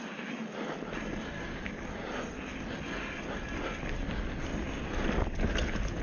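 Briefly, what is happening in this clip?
Wind rumbling on the microphone over the rattle and tyre noise of a retro Norco Bush Pilot mountain bike riding a trail.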